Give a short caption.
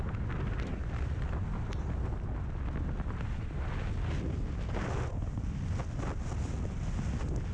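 Loud, steady wind buffeting the microphone of an action camera mounted on an inflatable tube being towed at speed over water, with rushing water and spray.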